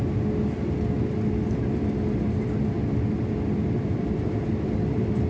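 Steady cabin drone of a Boeing 787 airliner during descent: engine and airflow noise heard from a window seat, with a steady hum running through it.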